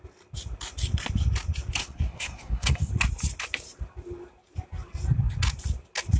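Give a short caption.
Scissors snipping again and again through a sheet of white paper, cutting out a drawn circle, with low thuds as the sheet is handled.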